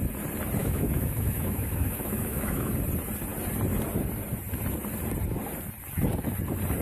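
Wind buffeting the microphone over the rumble of mountain bike tyres on a dirt trail, with the bike rattling over bumps. A brief lull about five and a half seconds in, then a louder jolt.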